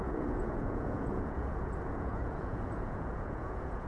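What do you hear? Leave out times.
Distant Bombardier Q400's Pratt & Whitney PW150A turboprop engines running as the aircraft taxis on the runway: a steady, even rumble with no change in power.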